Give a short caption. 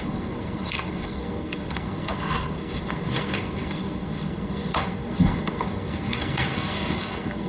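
Small screwdriver working a screw into a laptop's bottom case: scattered faint clicks and ticks of the tool and hands on the case.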